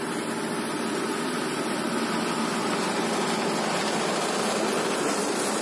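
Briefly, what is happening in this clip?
Taipingshan's small yellow narrow-gauge forest train (the Bong Bong train) approaching, passing close and moving away.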